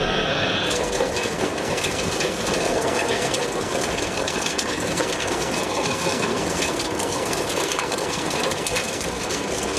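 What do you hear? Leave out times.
1/14-scale RC wheeled excavator working a soil heap, its hydraulics running steadily, with dense crunching and clicking of dirt and many fine clicks over a loud, noisy background.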